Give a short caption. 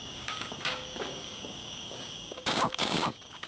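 A sharp knock.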